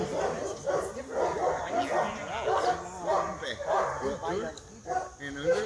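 Seven-month-old Airedale Terrier making a run of short, pitched cries and barks while gripping and tugging in bite work with a decoy.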